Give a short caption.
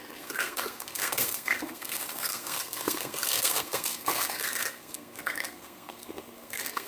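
Close-up eating sounds of crispy fried chicken.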